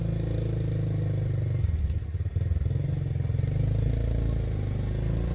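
Motorcycle taxi's small engine running steadily, easing off briefly about one and a half seconds in and then picking up again.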